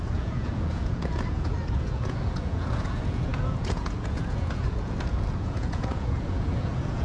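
Skatepark ambience: a steady rumble under background voices, with scattered sharp clacks and knocks of skateboards on the ramps and deck.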